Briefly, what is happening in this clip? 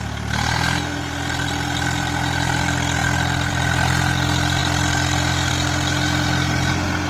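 Swaraj 855 tractor's three-cylinder diesel engine running under load, pulling a fully loaded trolley.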